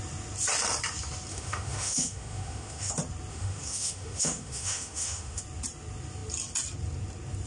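Dry spaghetti being pushed into a pot of boiling water: a scattered series of sharp clicks and light scrapes as the stiff strands knock against the pot, over a steady low rumble.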